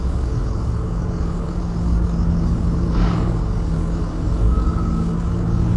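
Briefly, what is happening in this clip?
Steady low machine hum with a constant low drone, and a few faint ticks and light scrapes over it.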